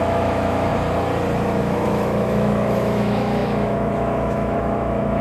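A steady mechanical hum, some machine running, with several constant tones over a low rumble.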